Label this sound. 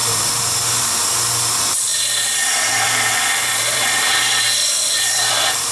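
knife sharpening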